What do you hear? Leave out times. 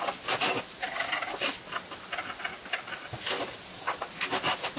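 Wooden toothpick scratching dried white glaze off a terracotta ornament in short scratchy strokes, with scattered light clicks.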